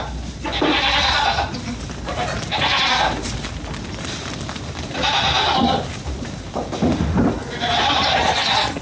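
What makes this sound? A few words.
goat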